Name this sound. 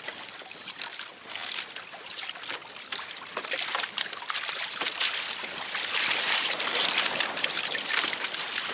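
water splashing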